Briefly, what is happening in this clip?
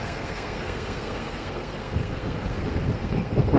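Steady road and traffic noise from a bike-mounted camera rolling at about 30 km/h behind a bus.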